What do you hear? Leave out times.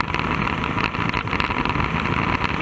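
Bandolero race car's small single-cylinder engine running steadily at speed, heard loud from inside the cockpit.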